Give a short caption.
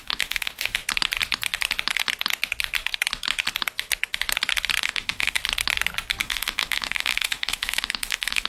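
Mechanical keyboard typing: an Akko ACR Pro 75 V2 with Akko Cream Blue switches, PBT keycaps, an aluminium plate and polyfill in the case.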